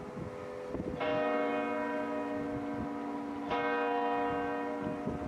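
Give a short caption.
Church bells ringing.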